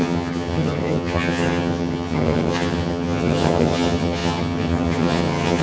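Indistinct voices of people talking and calling out in a sports hall, with a few short knocks.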